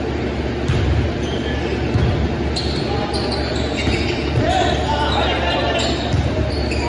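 Volleyball being struck during a rally, echoing in a large gym hall: a sharp thump about half a second in, another just over a second later, and a third near the end, with players calling out in between.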